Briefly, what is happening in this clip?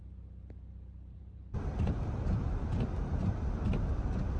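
Gusty winter-storm wind rushing over the microphone, broken up by edits.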